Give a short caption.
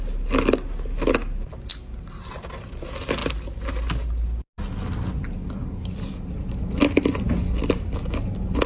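Crushed ice being bitten and chewed: many sharp, irregular crunches in quick succession.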